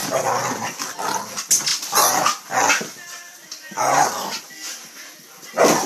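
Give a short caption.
A Doberman and a Border Collie play-fighting, growling and barking in irregular bursts.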